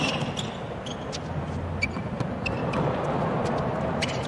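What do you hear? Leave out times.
Tennis rally on a hard court.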